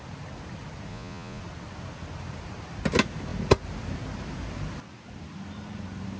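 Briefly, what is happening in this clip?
Large metal pot of ketupat boiling on a wood-fired stove, with a steady hiss of steam and fire.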